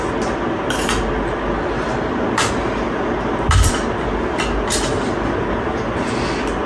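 Spoons clinking and scraping against a steel thali and a foil food container during eating: a few scattered sharp clinks, with a louder, duller knock about three and a half seconds in.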